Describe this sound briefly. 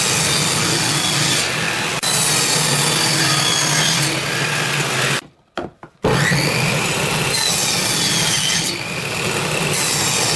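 Bench-mounted table saw running and ripping a pine board into thin strips. A steady motor hum sits under the cutting noise, with a whine that falls in pitch at several points.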